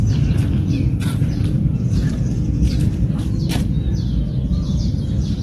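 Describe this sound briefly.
Small birds chirping faintly in short, repeated falling notes over a low steady rumble, with a few faint clicks.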